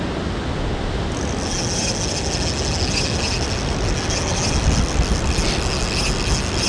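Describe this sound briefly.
Steady rushing noise of wind and water in the rain.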